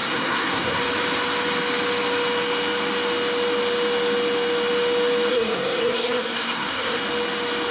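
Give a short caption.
Canister vacuum cleaner running steadily.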